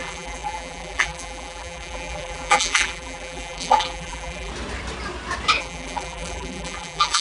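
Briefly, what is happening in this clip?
Scattered metal clicks and clinks of a hand tool working bolts on an automatic transmission's valve body.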